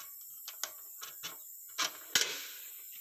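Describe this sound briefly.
A run of clicks and knocks from handling a metal electrical enclosure box and its hinged cover.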